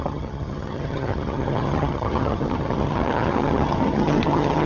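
Fat bike riding over icy snow, its wide tyres rolling and wind rushing over the microphone, growing louder as speed builds, with light rattles and ticks from the bike.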